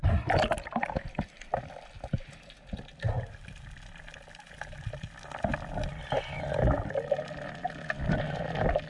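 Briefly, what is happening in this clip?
Water splashing and gurgling against a spearfisher's action camera as he swims at the surface and dives.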